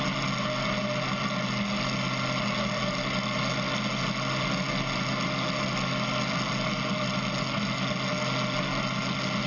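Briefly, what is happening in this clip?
Supercharged pulling-tractor engine with open exhaust stacks idling steadily at close range.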